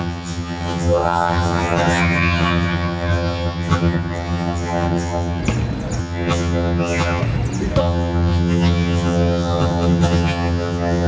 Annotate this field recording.
teenagers and children play soccer while vehicles drive through the area